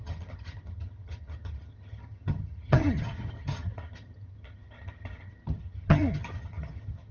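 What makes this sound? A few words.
punching bag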